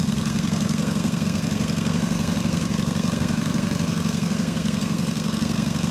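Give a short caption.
Saito FG-60R3 three-cylinder radial petrol engine of a 1/5-scale RC warbird idling steadily on the ground.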